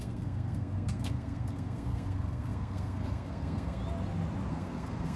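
Steady low hum, with a few light sharp clicks as raw whole chickens are pushed onto a metal rotisserie spit.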